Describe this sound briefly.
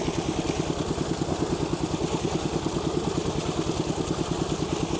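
A small engine running steadily at idle.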